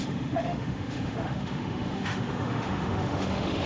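Steady hum of road traffic, with a few faint voice fragments and light clicks over it.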